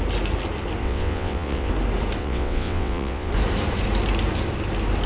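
Silicone spatula stirring thickened milk and mango pulp in a non-stick pan: faint scraping with scattered soft clicks against the pan, over a low steady hum.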